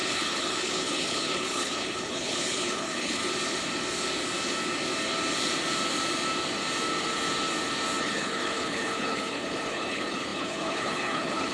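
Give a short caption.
Airbus A320neo's twin CFM LEAP-1A turbofans running at taxi thrust: a steady jet whine made of several held tones over a rushing noise.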